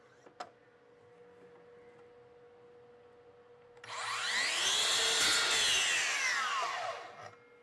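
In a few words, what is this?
mitre saw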